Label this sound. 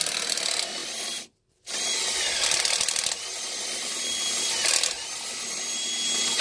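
power drill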